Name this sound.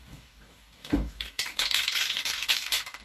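spray paint can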